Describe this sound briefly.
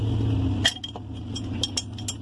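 Light metallic clinks and taps as a scooter's finned aluminium cylinder is worked up and off its studs during a top-end teardown, over a steady low hum.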